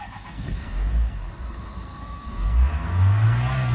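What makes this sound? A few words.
diesel engine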